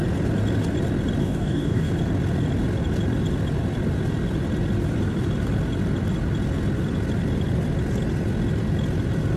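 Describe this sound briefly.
Cabin noise of a Ryanair Boeing 737 on its take-off roll and climb-out, heard over the wing: a loud, steady rumble of the jet engines at take-off thrust and the wheels on the runway, with a faint high whine from the engine fans.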